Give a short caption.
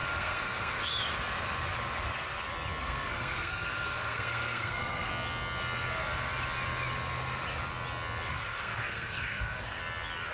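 Electric hair clippers running with a steady buzz as they shave off a man's long hair.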